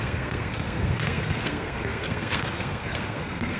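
Footsteps of someone walking: a light, irregular tapping over a low, steady background rumble.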